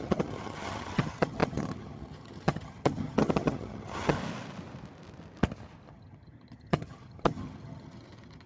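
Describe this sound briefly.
Aerial firework shells bursting in rapid succession.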